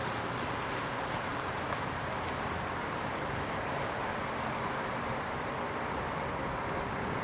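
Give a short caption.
Road traffic.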